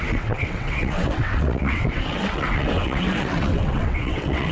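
Wind buffeting the microphone over the rumble of an electric bike's tyres rolling on a paved path, with many small knocks and rattles from the bike.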